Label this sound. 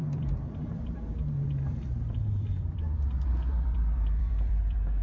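car engine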